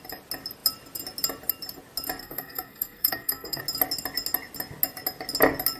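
Metal teaspoon stirring sugar into water in a drinking glass, clinking quickly and irregularly against the glass as the sugar is dissolved, with one louder knock about five and a half seconds in.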